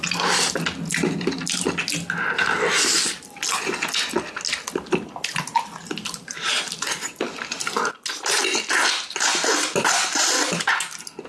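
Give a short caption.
A person eating pork-bone galbitang and cubed radish kimchi close to the microphone: wet chewing and slurping in irregular bursts, with short pauses between mouthfuls.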